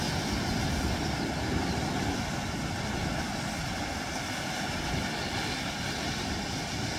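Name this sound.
sea waves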